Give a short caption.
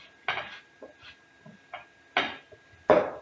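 A spoon scraping and knocking against a glass mixing bowl while stirring a stiff, sticky almond-butter dough: about eight separate scrapes.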